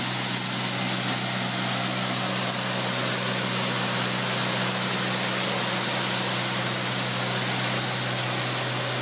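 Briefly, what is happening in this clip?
Elgin Crosswind regenerative-air street sweeper at work: its engine and blower run with a steady low hum under a broad hiss, with the gutter broom sweeping the pavement.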